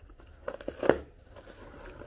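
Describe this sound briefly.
Plastic-wrapped cardboard package being cut and torn open by hand.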